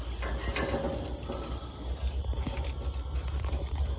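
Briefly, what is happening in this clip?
Steel calving chain clinking and rattling lightly as it is held and worked on a calf's leg during a pull, scattered small clicks over a steady low rumble.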